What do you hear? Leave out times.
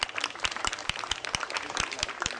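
Audience applauding: many hands clapping at a steady level, with a few voices faintly underneath.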